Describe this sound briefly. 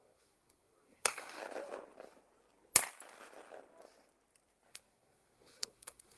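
Shotgun shots at clay targets on a trap range.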